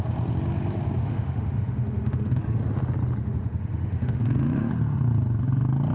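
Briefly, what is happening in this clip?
Several ATV (quad bike) engines running close by, their pitch rising and falling as they rev and ease off.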